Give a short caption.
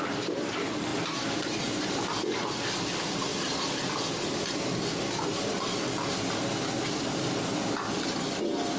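Chopped onions sizzling steadily in hot oil in an iron kadai, stirred by a steel ladle that scrapes and clinks against the pan now and then.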